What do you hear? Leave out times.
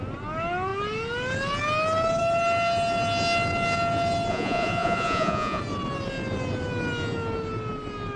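Darley Champion electromechanical outdoor warning siren sounding a short test blast.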